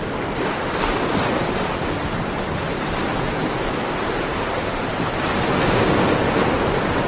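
Ocean surf: a steady rush of waves breaking and washing up the beach, swelling a little about five and a half seconds in.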